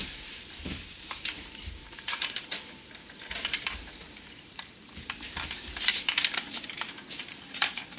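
Handling noise of a glass screen protector and a black airsoft shotgun: irregular small clicks, knocks and rattles, busiest about two thirds of the way in.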